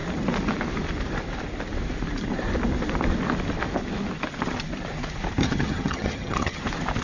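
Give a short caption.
Mountain bike riding down rocky singletrack: tyres rolling and crunching over stones and loose ground under a steady rumble, with the bike rattling and knocking sharply over rocks.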